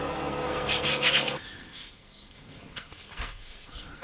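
A steady hum that stops abruptly about one and a half seconds in, with a few light clicks just before it stops. Then faint rubbing and small clicks as the parts of a rusty strut top-mount bearing are handled.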